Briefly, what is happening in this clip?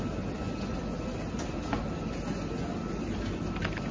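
CNC gantry drilling machine boring an 80 mm hole in carbon steel with a U-drill under flood coolant: a steady cutting noise with scattered sharp ticks.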